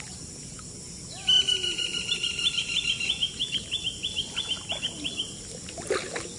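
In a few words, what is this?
water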